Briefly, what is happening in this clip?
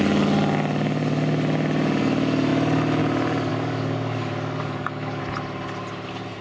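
Triumph TR7 V8 rally car's Rover V8 engine revving hard as it passes at speed, its pitch rising and falling.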